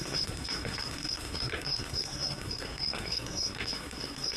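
Cricket chirping steadily at about three chirps a second, with scattered faint clicks.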